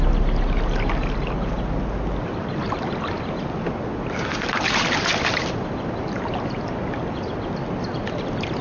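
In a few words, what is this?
water splashing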